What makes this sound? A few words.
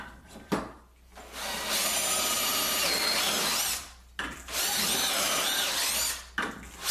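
cordless drill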